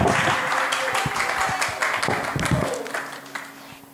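Audience applause, dense clapping that thins out and fades away in the last second or so.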